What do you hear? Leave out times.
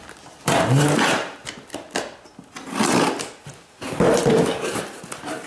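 A cardboard shipping box being opened: packing tape slit and pulled off and the flaps pulled back, in several short bursts of tearing and scraping.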